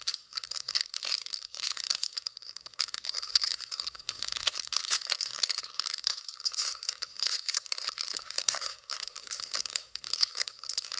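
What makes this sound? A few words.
foil wrapper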